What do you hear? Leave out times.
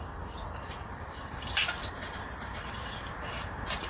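Kitchen scissors and metal tongs cutting and handling braised pork ribs in a metal pan: a few sharp clicks.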